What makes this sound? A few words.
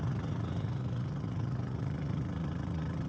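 boat engine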